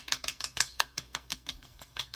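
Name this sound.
face patting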